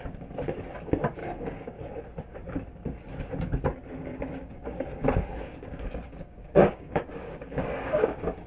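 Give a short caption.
Irregular knocks, clatter and rustling of someone shifting in an office chair and handling a box.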